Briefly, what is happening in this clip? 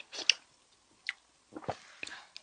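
Close-miked chewing and mouth sounds of someone eating, with irregular sharp clicks from chopsticks against a ceramic bowl.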